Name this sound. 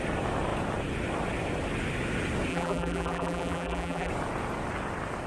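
traffic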